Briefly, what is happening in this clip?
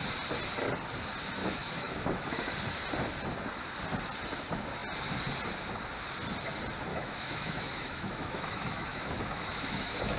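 GWR King class four-cylinder steam locomotive moving slowly, with a rhythmic pulsing hiss of steam from its open cylinder drain cocks and scattered clicks and knocks from the running gear and wheels on the track.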